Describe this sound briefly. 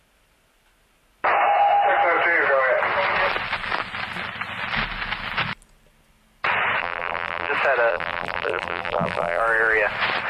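Police scanner radio traffic: voices over a hissing, narrow-sounding radio channel. Two transmissions each start and stop abruptly.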